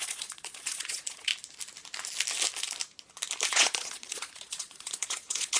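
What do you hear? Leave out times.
Foil wrapper of a packet of chocolate biscuits being crinkled and unwrapped by hand. A few light clicks of the cardboard box come first.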